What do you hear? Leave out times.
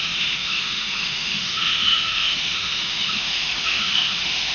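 Night-time animal chorus.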